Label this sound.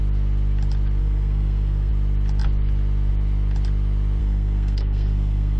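computer mouse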